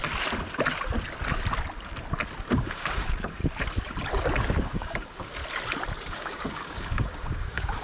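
Kayak paddle strokes splashing and river water rushing along a sit-on-top kayak's hull through choppy current, with wind buffeting the microphone in gusts.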